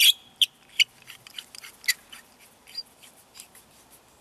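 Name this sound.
knife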